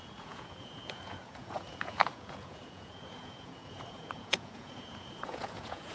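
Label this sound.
footsteps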